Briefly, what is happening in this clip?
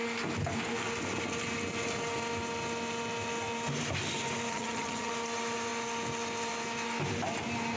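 Electric-motor concrete pump running with a steady hum.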